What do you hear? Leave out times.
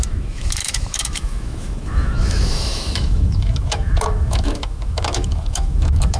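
Scattered metal clicks and knocks of a long belt tensioner tool being fitted to and levered on an engine's accessory belt tensioner pulley, over a low rumble.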